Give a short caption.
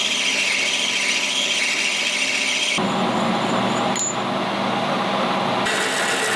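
Metal lathe running and cutting a bronze bar: a steady machining hiss that shifts in tone several times.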